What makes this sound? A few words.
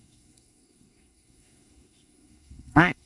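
call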